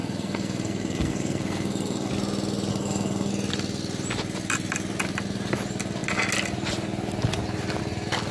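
A motor running steadily in the background, a constant low hum. Several short sharp clicks and taps come in the second half.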